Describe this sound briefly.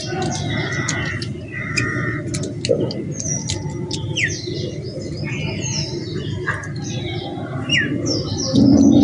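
Birds chirping and calling in many short, quick notes over a steady low rumble.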